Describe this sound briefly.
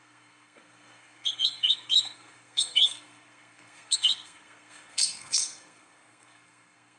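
Female brown-throated sunbird calling: short, sharp chirps that sweep quickly downward, given singly and in quick bursts.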